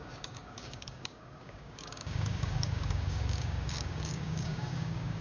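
Ratchet wrench clicking in short runs as a bolt on the motorcycle's front fork clamp is turned. A low steady hum comes in about two seconds in.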